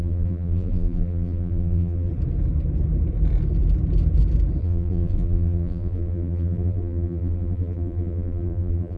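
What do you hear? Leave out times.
Steady low rumble of a car driving along a city street, heard from inside the cabin: tyre and engine noise at a constant cruising speed.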